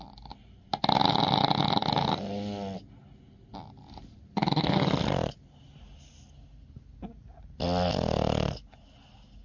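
A sleeping Boston terrier snoring, with a loud snore every two to three seconds and quiet pauses between breaths. Some snores carry a low buzzing tone.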